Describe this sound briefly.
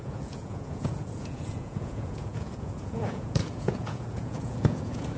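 A football being kicked during play on artificial turf.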